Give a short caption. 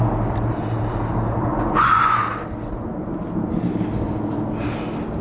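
Road traffic on a paved highway.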